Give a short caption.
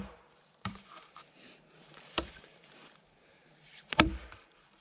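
Axe chopping into a felled log.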